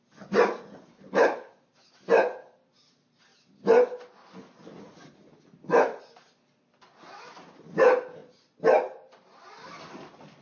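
An English bulldog barking at a remote-control toy car: seven loud, sharp barks at uneven gaps, with softer noise between them.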